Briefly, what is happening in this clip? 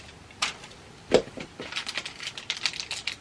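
Plastic wrapping rustling and crinkling as it is pulled off a handbag.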